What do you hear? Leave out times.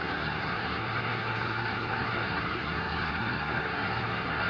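Eicher 380 tractor's diesel engine running steadily.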